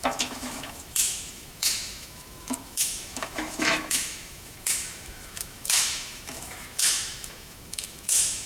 Snapping dry twigs in a metal bucket, inside the chapel at Churchill College, Cambridge UK. Sounds recorded for Menagerie Theatre's 2002-2003 production of Naomi Wallace's "The Retreating World".